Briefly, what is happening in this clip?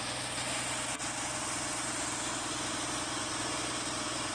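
Fire engine idling, with scattered knocks and clicks.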